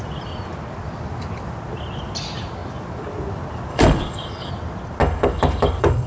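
Car door slammed shut once, hard, about halfway through, followed a second later by a quick run of lighter taps.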